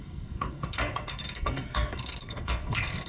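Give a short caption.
Hand socket ratchet clicking in several quick runs of strokes as a nut is turned on a boat trailer's frame.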